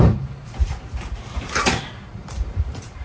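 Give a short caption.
Paper cutouts and small craft items being handled and set down on a tabletop: scattered light taps and clicks, two sharper knocks, and a brief paper rustle.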